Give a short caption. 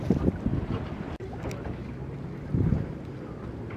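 A boat engine drones steadily at a low pitch, with wind buffeting the microphone and water slapping.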